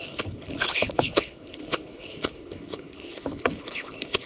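Ferro rod scraped hard with a metal striker, a quick run of short, sharp rasping strikes at irregular spacing, a few a second, throwing sparks at cotton tinder to start a campfire.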